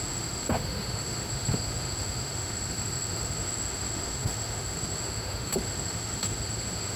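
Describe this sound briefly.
Sharp blows of a hand tool: a few scattered knocks.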